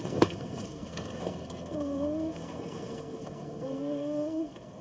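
Jeep crawling over a rocky off-road trail, heard from inside the cabin: a steady low engine hum, a sharp knock about half a second in, and several drawn-out creaks from the body and suspension as it flexes over the rocks.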